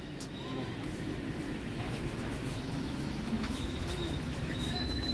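Steady low rumble of road traffic, with a faint high whine coming in about three and a half seconds in.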